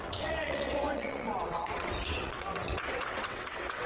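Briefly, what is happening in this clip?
Sports-hall hubbub of badminton played on several courts.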